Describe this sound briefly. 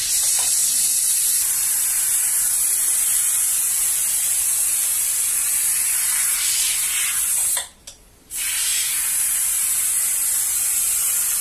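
Foam gun with a pistol-grade can of adhesive foam hissing steadily as beads of foam are squeezed onto plasterboard, with a few short breaks in the flow.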